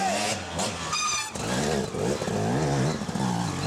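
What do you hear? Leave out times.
Enduro dirt bike engine revving up and down over and over, its pitch rising and falling as the rider works the throttle.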